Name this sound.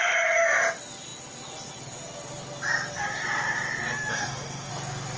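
rooster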